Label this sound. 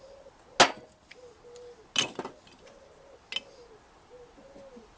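log splitter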